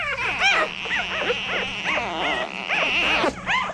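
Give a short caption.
Newborn English Springer Spaniel puppies squealing and whimpering: many high, wavering cries overlapping one another.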